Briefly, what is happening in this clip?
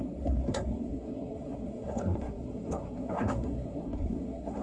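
Wooden organ pedals being pressed and released by feet in soft slipper socks: irregular clicks, knocks and small squeaks of the pedal mechanism, over a steady low hum.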